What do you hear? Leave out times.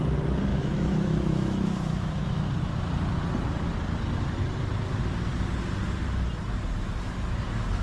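Steady road-traffic noise with the low rumble of a motor vehicle running close by.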